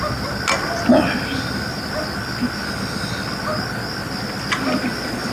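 Crickets chirring steadily, with a sharp click just under half a second in and a dull knock just after.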